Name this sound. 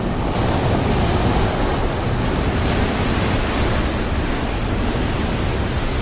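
sea waves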